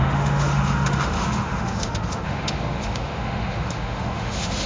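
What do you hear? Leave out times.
Steady low rumble inside a car's cabin, with a run of small clicks and rustles from handling a takeout box and a plastic drink cup.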